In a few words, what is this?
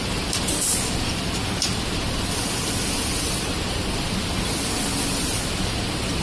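printer parts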